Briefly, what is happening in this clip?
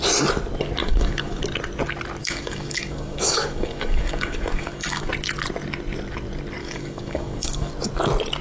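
Close-miked chewing and biting of food, mostly lamb meat from a stew, with irregular sharp mouth clicks. A faint steady low hum sits underneath.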